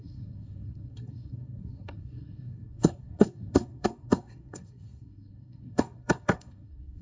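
Small hammer striking the end of a 6 mm aluminium tube resting on a concrete slab, flattening (crimping) it. There is a run of five sharp blows about three a second, a pause, then three more, followed by a short, rougher noise near the end. A low steady hum sits underneath.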